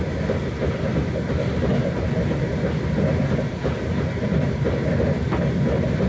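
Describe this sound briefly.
A steady low rumbling noise with a faint thin hum above it, broken by a few short sharp clicks.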